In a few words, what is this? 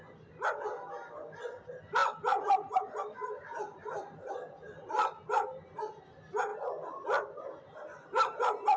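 dog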